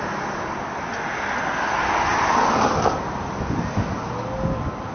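Road traffic on a bridge: cars going by, their tyre and engine noise swelling to a peak about halfway through and then easing off.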